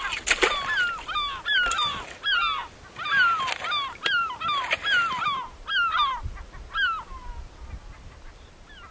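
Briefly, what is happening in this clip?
A dense chorus of sea ducks calling out on the open sea.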